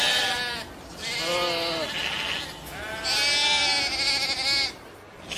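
Sheep bleating: four bleats in a row with short gaps, the second lower in pitch and the third long and wavering.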